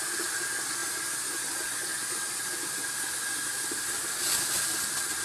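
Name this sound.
running water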